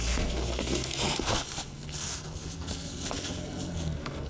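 Plastic wrapping crinkling and rustling as a plastic-wrapped storage container is pulled out of a cardboard box, loudest in the first couple of seconds. A steady low engine rumble runs underneath.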